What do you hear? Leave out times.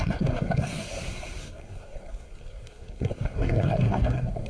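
Scuba diver breathing through a regulator underwater.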